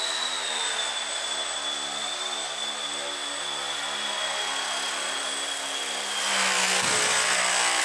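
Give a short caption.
Electric motor and propeller of a Breeze Pro FP3 indoor foam plane whining steadily.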